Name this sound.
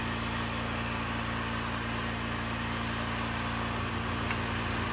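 heat gun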